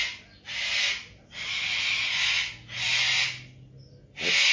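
Pet cockatoo screeching: a run of harsh screeches, about one a second.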